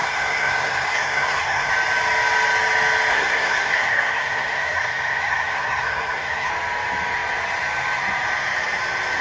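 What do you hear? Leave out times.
Märklin HO model of an SBB Re 460 electric locomotive running along the track.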